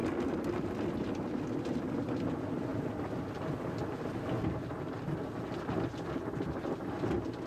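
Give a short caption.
Automatic tunnel car wash heard from inside the car: a steady rush of water and foam spraying over the body and windows.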